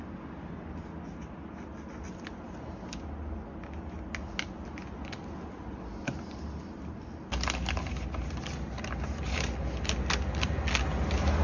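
Art supplies handled on a desk: light scattered clicks and taps of markers and tools, then about two-thirds in a sudden, louder rustling and crinkling of newspaper over a low rumble.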